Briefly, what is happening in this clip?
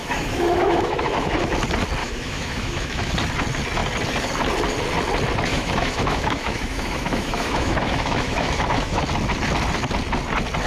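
Mountain bike riding fast down a dry dirt singletrack: tyres running over loose dirt and rock, with the bike rattling and knocking over bumps.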